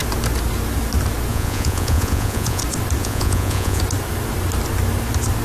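Typing on a computer keyboard: irregular key clicks over a low steady hum.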